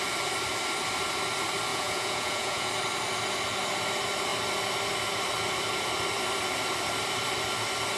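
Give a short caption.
fbots fcarve PCB Master CNC engraver's spindle running at high speed while its bit engraves aluminium: a steady whine of several held tones over an even cutting hiss.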